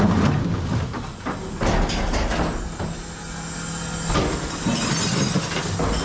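Refuse truck's hydraulic bin lifter emptying a large wheelie bin of recycling into the rear hopper: irregular knocks and clattering of the bin and its contents, over the steady hum of the truck's engine and hydraulics.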